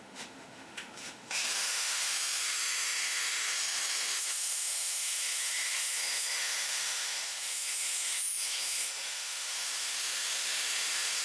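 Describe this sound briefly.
A few light knocks.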